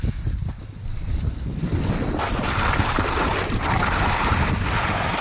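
Wind buffeting an action camera's microphone in heavy, uneven gusts, with the hiss of skis sliding over hard, crusted snow.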